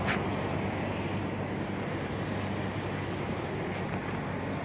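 Steady low rumble of vehicle engines and traffic with a constant low hum, typical of a busy truck stop.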